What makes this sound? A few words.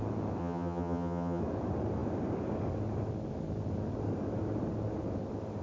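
rumble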